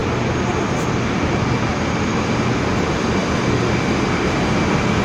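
Steady rumble of an approaching train echoing in an underground station, with a low drone from the R136 diesel-electric locomotive pulling in, growing slightly louder near the end.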